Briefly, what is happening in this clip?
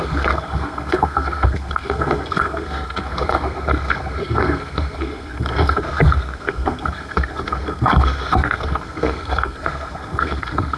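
Seabird Discovery sea kayak being paddled: paddle strokes splashing and water sloshing against the hull, with short splashes and knocks at irregular intervals over a steady low rumble.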